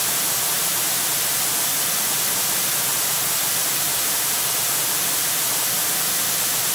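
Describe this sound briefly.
Steady hiss of static, even and unbroken throughout, strongest in the high range, with no bird calls or other events standing out.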